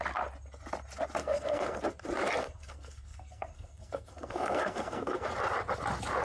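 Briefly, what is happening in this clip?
Hand tools scraping and scrubbing the plastic pulsator and tub ring of a washing machine: scattered sharp taps and clicks, with stretches of rough brushing strokes.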